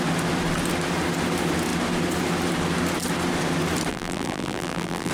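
A few faint crinkles and ticks as the foil and paper wrapper of a Reese's miniature peanut butter cup is peeled off by hand, over the steady hum of an electric fan.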